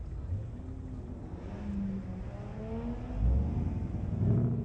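Sports car engine revving, its pitch climbing, with two loud low surges near the end.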